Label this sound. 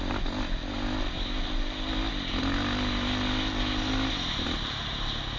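engine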